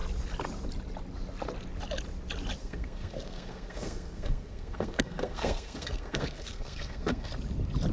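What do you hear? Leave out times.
Small waves lapping and slapping against a boat's hull in a steady wind, with irregular sharp knocks and splashes.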